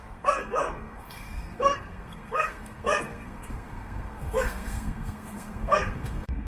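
A dog barking, about seven short single barks at uneven intervals.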